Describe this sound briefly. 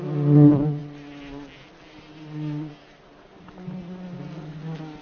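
Insect buzzing.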